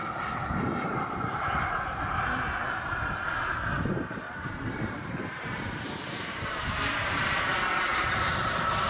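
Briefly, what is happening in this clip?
Jet turbine engine of a giant-scale radio-controlled F-15 Eagle model running in flight.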